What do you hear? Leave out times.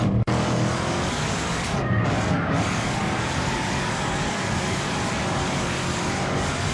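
Car engine heard from inside the cabin during hard driving, revving up and falling back over and over, with brief drops in the sound between pulls.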